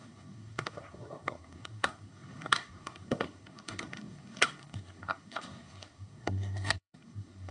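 Clear hard-plastic display case being handled and opened: a string of irregular clicks, taps and light scrapes of plastic on plastic, ending with the case set down on a cloth.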